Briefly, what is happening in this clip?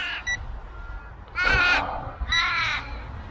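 Australian ravens cawing: about six drawn-out, nasal calls.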